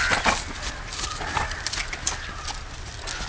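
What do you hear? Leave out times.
Horse's hooves striking the ground in an irregular series of thuds and knocks.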